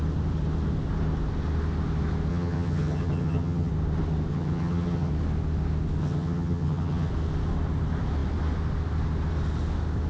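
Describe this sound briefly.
Boat engine running at a steady speed with a constant low hum, over the rush of water along the hull and wind on the microphone.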